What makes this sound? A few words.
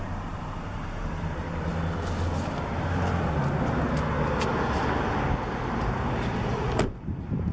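truck door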